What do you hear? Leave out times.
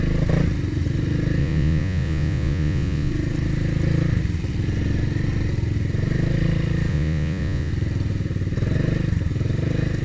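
ATV engine running steadily under load as the quad drives through shallow floodwater, with water splashing around the wheels.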